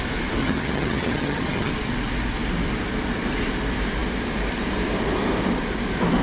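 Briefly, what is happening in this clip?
Interior running noise of a Moscow Metro 81-765/766/767 train in a tunnel: a steady, loud rumble of wheels and traction equipment, broken by a few sharp clicks.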